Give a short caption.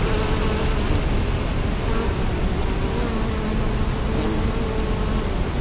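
Bees buzzing, their hum coming and going several times as they fly past, over a steady high chirping of grasshoppers and wind noise on the microphone.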